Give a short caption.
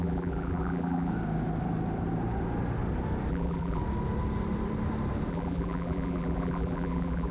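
Go-kart engine running hard on track, its pitch dropping and climbing again several times as the revs fall and rise through the corners.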